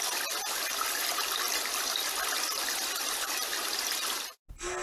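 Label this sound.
hiss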